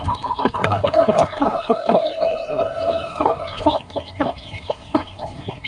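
Newly hatched chicks peeping over and over, with a broody hen clucking low beside them and giving one drawn-out call from about a half to three and a half seconds in. Scattered sharp taps of the hen pecking among eggshells and cracked corn.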